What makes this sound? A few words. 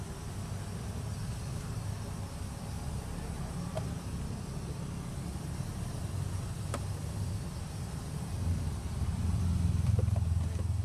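gas burner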